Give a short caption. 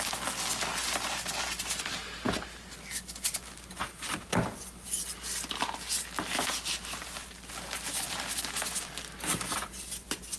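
Blocks and lumps of gym chalk being squeezed and crumbled by hand in a bowl of loose chalk powder: a continuous soft crunching and crackling, with three sharper, louder crunches standing out.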